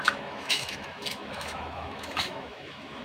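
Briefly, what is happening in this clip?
Light plastic clicks and taps as thread spools and a clear plastic sewing-kit case are handled, in a handful of short clusters.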